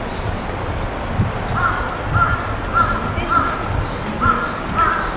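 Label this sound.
crow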